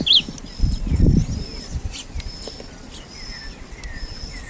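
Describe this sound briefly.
Small songbirds calling.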